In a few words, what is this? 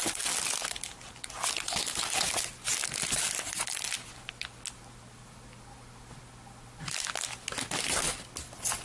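plastic packaging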